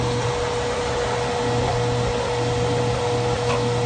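A fan or small motor running steadily: an even whir with a low hum and a constant mid-pitched whine.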